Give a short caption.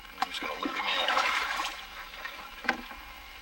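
Water splashing and sloshing beside a small boat as a flathead catfish is hauled from the water.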